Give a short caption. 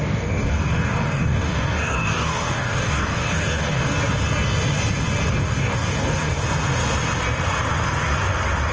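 Jet engines of a Citilink Airbus A320-family airliner spooling up to takeoff thrust.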